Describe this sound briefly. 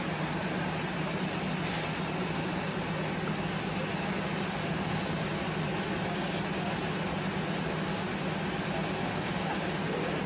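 Double-deck vibro sifter screening machine running: a steady hum and even mechanical noise from its vibrating decks and motor.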